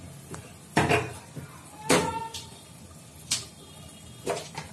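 Metal knocks against an aluminium cooking pot, about five separate clanks, one of them ringing briefly, as raw chicken pieces are put into it.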